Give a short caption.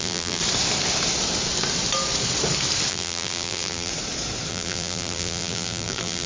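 Chicken wings sizzling on the hot grates of a gas grill, a steady frying hiss, with a few sharp clicks of metal tongs against the grate as the wings are turned.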